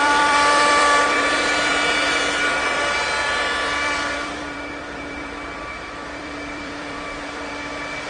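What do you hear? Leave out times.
Spindle motors of a multi-spindle CNC oval mortising machine running with a steady whine.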